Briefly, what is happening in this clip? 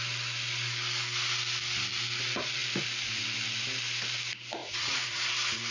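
Sliced mushrooms and onions sizzling steadily in hot olive oil in a saucepan as they are stirred, with a few sharp knocks of the utensil against the pan.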